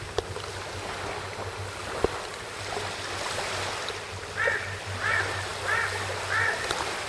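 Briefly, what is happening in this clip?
Small waves lapping gently on a sandy shore.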